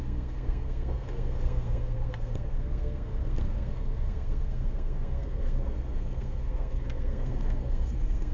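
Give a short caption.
Suzuki Jimny JB64's small turbocharged three-cylinder engine running at low speed on a gravel forest track, heard from inside the cabin. The engine note rises and falls gently, over frequent clicks and knocks from stones under the tyres and the body jolting.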